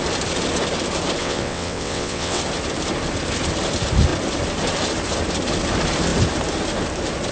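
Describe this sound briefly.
Wind-driven rain and hail from a derecho squall line pelting the vehicle in a steady loud hiss, with gusting wind.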